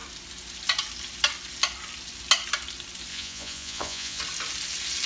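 Garlic, ginger and onions sizzling in a skillet over medium heat, with metal tongs stirring them and clicking sharply against the pan about half a dozen times.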